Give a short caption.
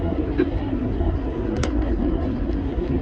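Car cabin noise at highway speed: a steady low rumble of tyres and engine with a constant drone.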